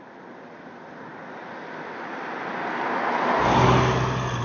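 Volkswagen T-Cross driving past on asphalt: tyre noise grows steadily louder as it approaches and peaks as it goes by near the end. A low, steady engine hum comes in abruptly about three and a half seconds in.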